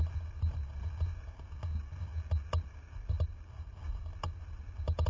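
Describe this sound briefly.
Wind buffeting the microphone of a camera mounted on a windsurfing rig, a low rumble that swells and eases, with irregular sharp knocks and rattles from the rig and water.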